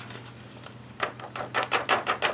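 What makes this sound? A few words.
paper tapping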